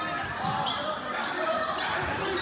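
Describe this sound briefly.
Basketball bouncing on a hardwood gym floor during play, with repeated sharp thuds, under shouting voices of players and spectators echoing through the gym.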